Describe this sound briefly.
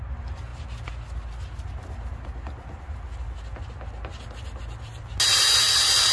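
Drill spinning a rubber valve stem against the truck's body panel, used as an eraser wheel to rub off leftover adhesive residue.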